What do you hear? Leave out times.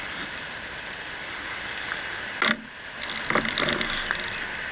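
Underwater ambience recorded by a diver's camera.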